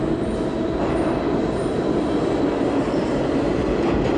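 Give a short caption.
New York City subway trains running through an underground station: a continuous heavy rumble with rail clatter and a whine that glides up and down.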